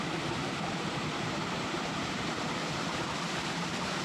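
Small waterfall pouring over a rock ledge into a shallow, rocky stream: a steady, unbroken rush of falling water.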